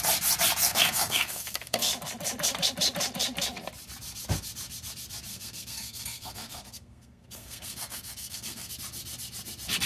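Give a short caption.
A few sharp clicks.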